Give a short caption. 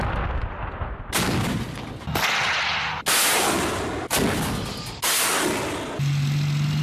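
Artillery firing.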